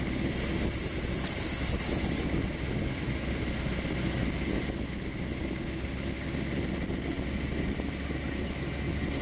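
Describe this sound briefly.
Motorcycle engine running steadily at low speed while the bike rides between lines of traffic, with wind noise over the microphone.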